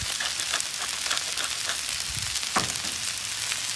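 Asparagus and steak sizzling steadily on a hot flat-top griddle, with light clicking from a pepper grinder being turned over the food. One sharper sliding sound comes near three seconds in.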